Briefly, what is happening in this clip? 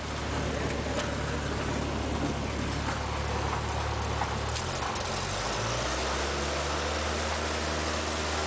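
Cabin noise of a Cessna 172N climbing out after a touch-and-go: the four-cylinder Lycoming O-320 engine and propeller drone steadily under power over a rush of air.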